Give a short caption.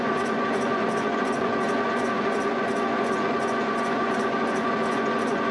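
Milling machine running with its face mill skimming the warped cast-iron deck of an overheated Cummins 4B block.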